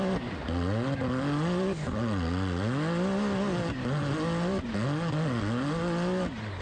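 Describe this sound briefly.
Rock bouncer buggy's engine revving hard under load.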